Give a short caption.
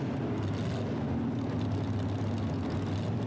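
Pro Stock mini pulling truck engine running at full throttle under load as it drags the pulling sled, its pitch wavering.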